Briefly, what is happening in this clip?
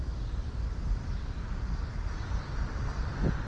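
Urban street noise: a steady low rumble.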